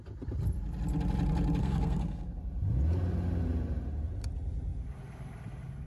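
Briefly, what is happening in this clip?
MGB roadster's four-cylinder engine being started.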